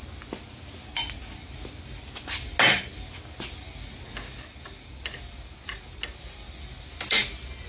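Metallic clinks of small master-cylinder parts and a small metal parts tray being handled on a bench vise: three sharp clanks, about a half, two and a half and six and a half seconds in, the middle one loudest, with lighter ticks between over a low steady hum.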